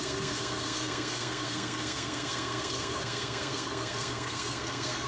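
D&S Super 5000 car wash machine spraying water: a steady hiss of spray with a low, steady machinery hum beneath it.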